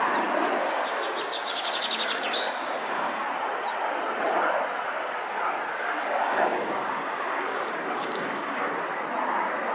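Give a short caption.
Aircraft noise from a nearby airport: a steady rushing that slowly fades. Small birds chirp and twitter over it in short spells.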